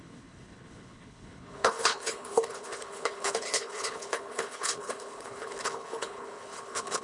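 Kitchen knives clinking and knocking against each other and a plastic pipe as they are put into a bamboo-skewer knife holder. A quick, irregular run of sharp clicks starts about two seconds in, the first the loudest.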